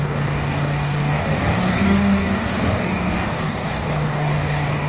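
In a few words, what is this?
dump truck engine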